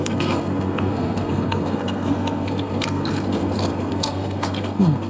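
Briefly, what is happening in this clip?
Close-up biting and chewing of a large beef meatball (bakso) coated in chili sambal: wet mouth clicks and smacks.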